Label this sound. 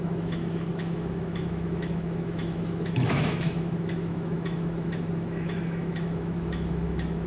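ticking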